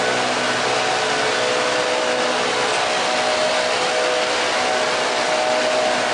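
Steady, even hiss of background noise with faint steady hum tones underneath.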